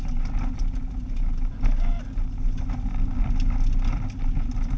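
Car driving on a dirt road, heard from inside the cabin: a steady low engine and tyre rumble with frequent small clicks and rattles from the car's body and the loose road surface.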